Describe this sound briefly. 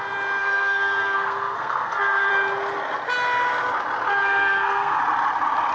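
Model locomotive sound decoder playing a Class 31 diesel through a small speaker.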